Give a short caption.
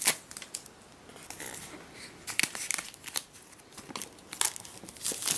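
Clear plastic shrink-wrap being torn and peeled off a boxed Apple Watch, crinkling and tearing in irregular bursts.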